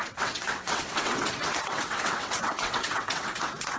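Audience applauding, many hands clapping at once. The applause starts suddenly and keeps up steadily.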